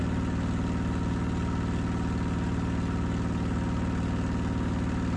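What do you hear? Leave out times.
Belt-driven electric meat grinder running steadily as meat is fed through it: a constant motor-and-belt drone with steady low tones.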